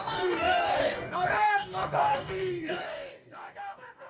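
A group of protesters shouting slogans together in loud bursts of raised voices, trailing off after about three seconds.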